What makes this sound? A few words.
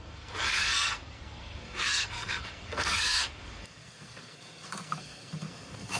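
scraper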